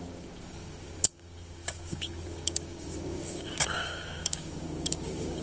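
Computer mouse clicking: a few sharp single and double clicks while selecting items in software, over a steady low hum.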